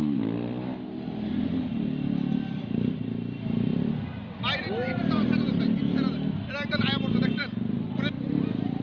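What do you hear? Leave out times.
Motorcycle engine revving up and down repeatedly as riders hold wheelies, with rising and falling swells of engine pitch several times, over the chatter of a crowd.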